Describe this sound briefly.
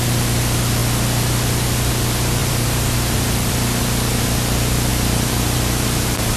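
Steady tape hiss from a video-tape transfer.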